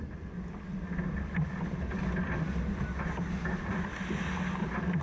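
Wind buffeting the microphone with a steady low rumble, and water rushing along the hull of a sailboat under way.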